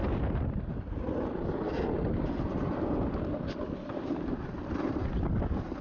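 Wind buffeting the microphone on a moving dog sled, over the steady hiss and scrape of the sled gliding across snow and ice, with scattered brief knocks and scrapes.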